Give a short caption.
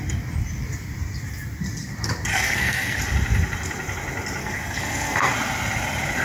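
Motorcycle engine running faintly at low speed, a low rumble without a clear pitch.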